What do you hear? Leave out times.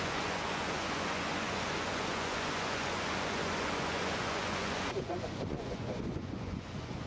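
Wind buffeting the microphone aboard a cruise boat, over the low steady rumble of the boat's engine.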